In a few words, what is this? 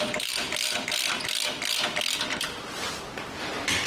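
ratchet wrench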